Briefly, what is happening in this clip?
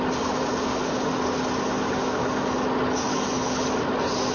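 Wood lathe running with a steady motor hum while sandpaper is pressed by hand against the spinning wooden workpiece, a continuous rasping rub. The high hiss of the paper breaks off briefly several times as the grip shifts.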